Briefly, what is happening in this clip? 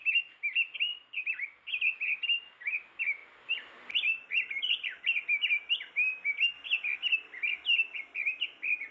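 Red-billed leiothrix (Pekin robin) singing hard.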